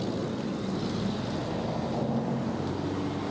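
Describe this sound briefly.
Pontiac Grand Am's engine revving under load as the car is inched up a steep ramp into a box truck.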